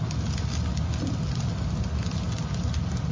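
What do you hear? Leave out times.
Fried rice sizzling in a non-stick frying pan as it is stirred and turned with a spatula, with a few sharp clicks of the spatula against the pan.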